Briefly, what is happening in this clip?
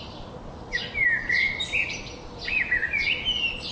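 Birds chirping.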